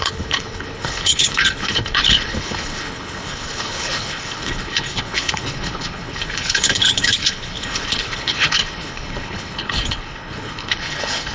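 Metal hardware of a dog seatbelt harness clinking and jingling as it is handled, with a sharp click just after the start as the harness connector latches into the car's seat-belt buckle. Two bursts of jingling follow, about one and a half and six and a half seconds in.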